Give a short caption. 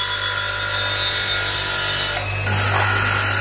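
Bench grinder motor running with a wire cup brush as a steel pickaxe head is pressed against it: a steady motor hum under a harsh wire-scrubbing noise that changes several times as the piece is shifted and re-pressed.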